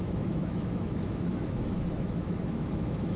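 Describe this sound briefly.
Airbus airliner's jet engines and airframe running with a steady low rumble, heard from inside the passenger cabin while the aircraft taxis.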